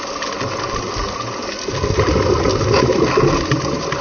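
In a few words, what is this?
water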